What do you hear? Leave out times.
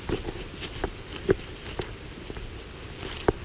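Footsteps on a dry forest floor of pine needles and twigs, with irregular twig crackles and rustling close to the microphone.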